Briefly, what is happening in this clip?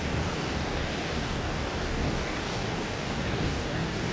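Water pouring out of a concrete spillway outlet and rushing into the channel below, a steady, unbroken rushing noise.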